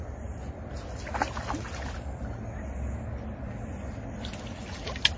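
Small water splashes and sloshing as a fish stirs the pond surface near the float, over a steady low rumble. There are a few short chirps about a second in and a sharp click near the end.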